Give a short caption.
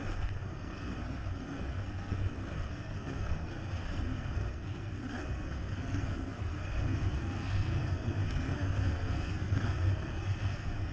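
Off-road racing motorcycle running hard at speed, heard through heavy wind rush on a helmet-mounted camera, with a few sharp knocks from the rough ground.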